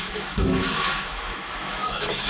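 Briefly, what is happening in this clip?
Clatter of a hinged wire braai grid and a stainless steel tray being handled and set on tiles: scattered clinks and knocks.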